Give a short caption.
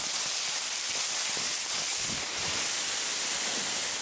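Someone running through dry leaf litter in woods, a steady loud rushing noise.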